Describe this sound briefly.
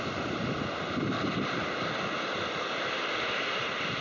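Wind rushing over the microphone, with a faint steady drone from a distant Class 47 diesel locomotive hauling its train of coaches.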